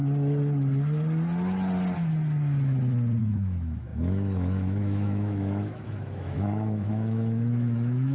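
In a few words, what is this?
SUV engine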